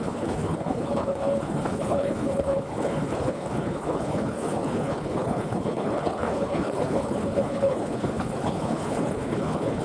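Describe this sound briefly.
Queensland Rail 2000 class rail motor running on a curving mountain line, its wheels squealing against the rails on the tight curves over a steady running rumble.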